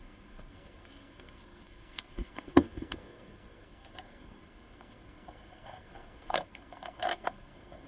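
Hand tools clicking and clinking against metal while bolts are refitted into a motorcycle engine side cover. The clicks come in two short clusters, a little under two and a half seconds in and again around six and a half seconds in.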